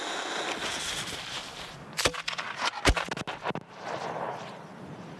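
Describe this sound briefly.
A 3-inch green peony aerial firework shell fired from a mortar tube.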